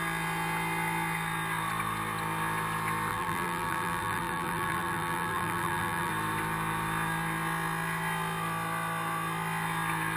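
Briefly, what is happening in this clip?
The 380-size brushed electric motors of a radio-controlled model harbour boat running steadily, a constant hum, mixed with water splashing at the bow as the boat cruises.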